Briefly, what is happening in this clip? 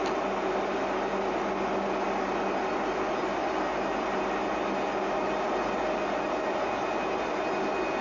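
Steady hum and whir of Pesa Elf electric multiple units standing at a platform, their onboard equipment running, while one unit creeps in slowly to couple.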